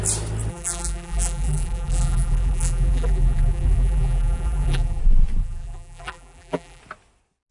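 The petrol Rover V8 engine of a 1995 Range Rover idling steadily, then switched off about five seconds in: a brief loud knock, and the running sound dies away within a second. A few light clicks follow.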